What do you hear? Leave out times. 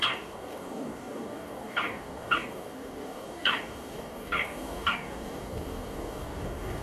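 An animal calling repeatedly from the trees.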